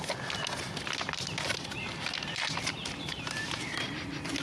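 Brown plastic pouch from an MRE ration being torn open and handled, giving irregular crinkling and crackling rustles. The loudest rustle comes about two and a half seconds in.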